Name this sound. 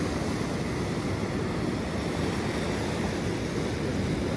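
ocean waves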